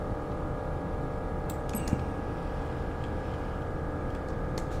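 A few faint computer mouse clicks, near the start, around two seconds in and near the end, over a steady background hum.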